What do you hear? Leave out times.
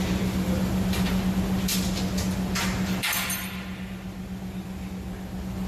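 Metal tools and engine parts clinking and scraping now and then while an engine is being taken apart, over a steady low hum.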